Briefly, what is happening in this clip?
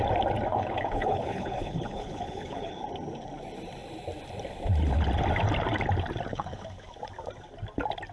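Scuba divers' regulator exhalations underwater.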